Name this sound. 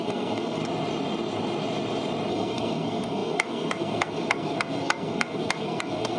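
hammer on anvil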